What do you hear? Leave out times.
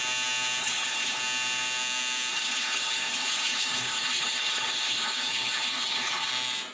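A small metal lathe running with a steady whine and a few sharp clicks.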